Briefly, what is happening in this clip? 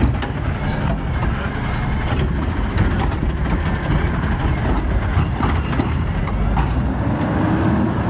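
Automated side-loader garbage truck's engine revving hard to power its hydraulic lift arm: a loud, steady mechanical din.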